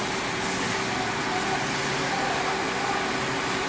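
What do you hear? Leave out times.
Steady machine hum in the room, with a faint steady tone running through it.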